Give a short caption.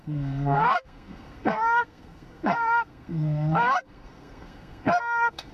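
Goose calling.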